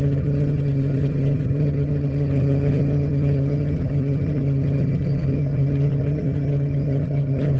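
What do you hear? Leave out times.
Parrot AR.Drone 2.0 quadcopter's four motors and propellers running in flight, heard from on board the drone: a loud, steady low hum made of several tones that waver only slightly as it manoeuvres.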